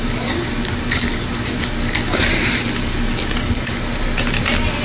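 Thin cardboard cover of a rolling-paper booklet being torn by hand: faint scattered crinkles and small clicks, with a short rip about two seconds in.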